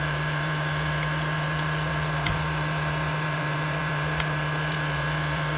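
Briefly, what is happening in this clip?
Steady electric hum of a heat gun running, with a few sharp clicks of screwdrivers working against a metal seatbelt buckle and its plastic cover.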